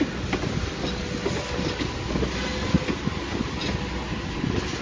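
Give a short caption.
Railroad passenger cars rolling along the track, the wheels clicking and knocking over rail joints above a steady rumble.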